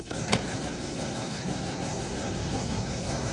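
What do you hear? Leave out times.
Helicopter engine and rotor running steadily with a fast rotor chop, heard close from the cabin.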